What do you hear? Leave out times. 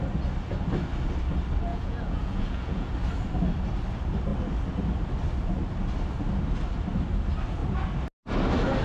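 Pakistan Railways passenger train running along the track, heard from inside the coach: a steady rumble of wheels on rails with repeated short knocks.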